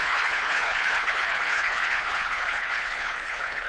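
Arena crowd applauding after a point in a badminton match, the clapping dying down toward the end.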